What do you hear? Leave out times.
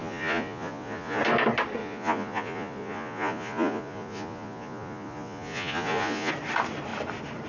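Hands fitting a corrugated plastic intake hose, blue adaptor and hose clamp.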